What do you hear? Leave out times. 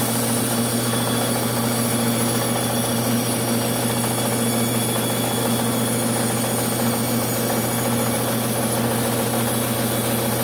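Bandsaw running steadily with a constant motor hum while its blade cuts a curved line through scrap wood.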